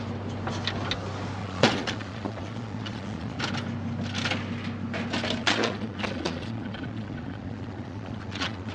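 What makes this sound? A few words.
hand truck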